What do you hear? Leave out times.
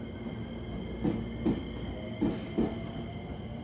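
223 series electric train pulling out, its motor whine rising slowly in pitch while its wheels clack over rail joints in pairs.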